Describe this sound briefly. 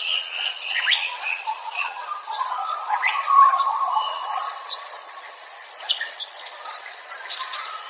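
Songbirds singing and chirping, with short calls and fast repeated trills.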